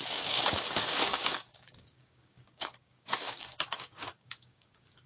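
Packaging rustling and crinkling for about two seconds, then a few scattered light knocks and taps as items are handled.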